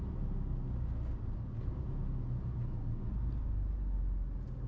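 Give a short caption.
Low, steady rumble of a Mercedes-Benz Actros truck on the move, heard from inside the cab.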